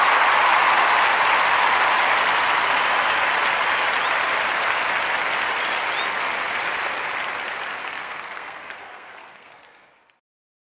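Applause from many people clapping, dense and steady at first, then slowly fading out and ending about ten seconds in.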